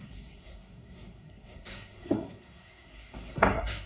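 Cut strips of floured hand-rolled noodle dough being slid and rubbed across a wooden board by hand, with two louder brief scrapes about two and three and a half seconds in.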